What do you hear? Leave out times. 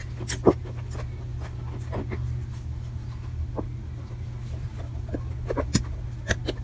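Scattered light clicks and taps of a plastic spoon and a squeeze bottle against a plastic bowl as white school glue is squeezed in and stirred, over a steady low hum.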